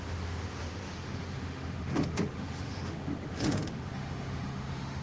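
A Ford F-250's 6.7 L Power Stroke V8 diesel idling steadily. About two seconds in come two sharp clicks, and about a second later a knock, as the tailgate is unlatched and lowered.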